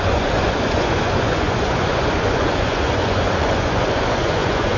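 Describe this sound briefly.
Fast-flowing river water rushing steadily, with a few faint sharp clicks.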